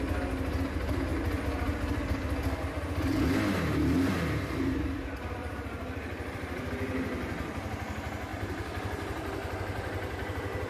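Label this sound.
motorcycle engine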